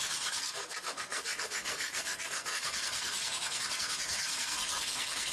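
A nail file rubbed rapidly back and forth over a glittered, painted craft truck cutout, sanding the glitter off. Fast, even scratching strokes, about seven a second, a little softer between about a half and two and a half seconds in.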